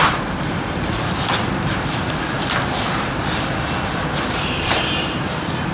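Projection screen fabric and its border strip being pulled and fitted onto the screen's frame by hand: one sharp snap about half a second in, then a few lighter clicks and rustles over a steady low background noise.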